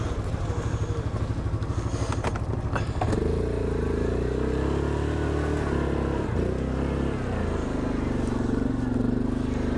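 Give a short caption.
Yamaha Grizzly 700 ATV's single-cylinder four-stroke engine running under the rider over rough muddy ground.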